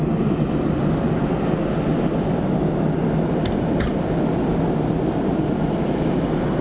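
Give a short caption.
Claas Xerion tractor's diesel engine running steadily under load as it drives across a silage clamp, pushing and compacting the crop. A faint high whine drifts up and down in pitch above the engine.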